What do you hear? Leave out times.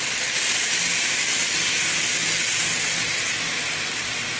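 N-gauge model trains running on the track: a steady hissing whir of tiny motors and metal wheels on rail.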